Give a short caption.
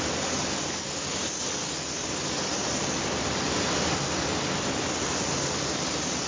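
Gravity-feed air spray gun hissing steadily as it atomises paint onto a van roof.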